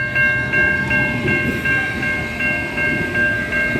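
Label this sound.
crossing bell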